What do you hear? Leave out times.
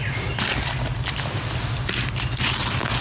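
A stick digging into soil: irregular scratchy scrapes and knocks as dirt is loosened and scraped out of a small hole, over a steady low hum.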